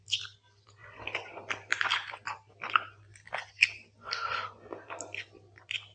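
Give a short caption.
Close-miked eating of quail curry and rice by hand: chewing and wet mouth sounds, broken by irregular sharp clicks and smacks as fingers tear and gather the food. A faint steady low hum runs underneath.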